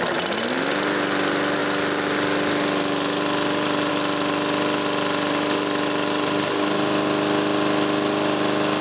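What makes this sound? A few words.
lawn mower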